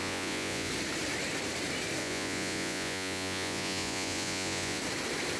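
Small waves washing up and foaming over a sandy shore: a steady rush of surf.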